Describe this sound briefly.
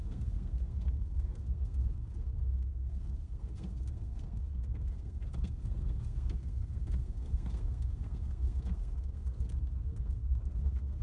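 A vehicle driving slowly along a gravel forest road: a steady low engine and tyre rumble, with scattered small ticks.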